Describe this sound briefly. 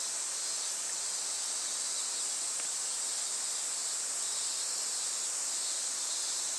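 Steady outdoor ambient hiss, even and unchanging, strongest in the high range.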